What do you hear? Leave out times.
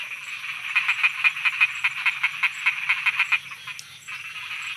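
Chorus of frogs croaking.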